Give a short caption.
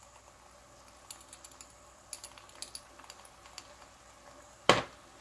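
Kitchen utensils clinking.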